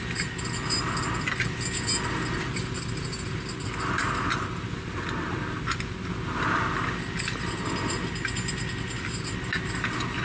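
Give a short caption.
Metal pin-back buttons faintly clicking and clinking as a hand slides and rearranges them on a fleece blanket, with soft rustling in between. The clicks are scattered and irregular.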